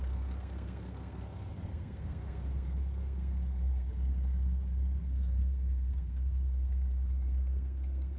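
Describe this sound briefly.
1949 Dodge Power Wagon's flathead straight-six engine idling steadily shortly after a cold start.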